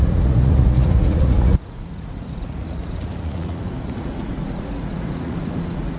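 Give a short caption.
Bus running along a road, heard from inside the cabin: a low engine and road rumble that slowly grows louder.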